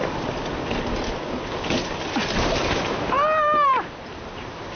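Hero Octane Springbok 26 mountain bike rattling down a rocky stone trail, its tyres and frame clattering over the stones. About three seconds in a person gives one brief shout that rises and falls in pitch, the loudest sound here; the riding noise is lower after it.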